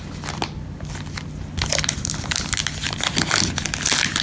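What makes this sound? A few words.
cellophane wrapper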